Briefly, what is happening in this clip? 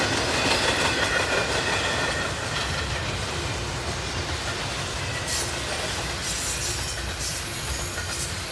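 Double-stack intermodal container cars of a BNSF freight train rolling past: a steady rumble of steel wheels on rail, with scattered clicks and faint high wheel squeals at times.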